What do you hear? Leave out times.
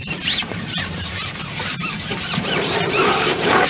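A carbon fishing pole being shipped back, its sections sliding and rubbing across the angler's lap and hands.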